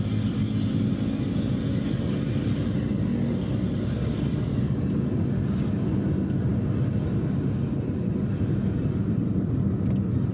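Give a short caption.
Intercity bus engine and exhaust running with a loud, steady drone, heard from inside a car following close behind, with road noise under it.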